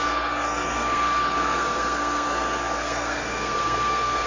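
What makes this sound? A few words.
hair dryer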